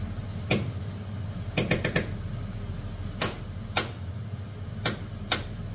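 Metal fork tapping and clicking against the rim and sides of a metal pot while hot dogs are pushed down into boiling water: irregular sharp taps, including a quick run of about four, over a steady low hum.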